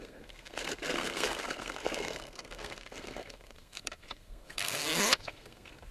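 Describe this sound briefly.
Rustling and crinkling of gear being handled by a backpack.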